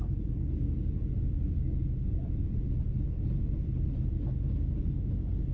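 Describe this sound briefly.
Steady low rumble of a moving passenger train, heard from inside the carriage.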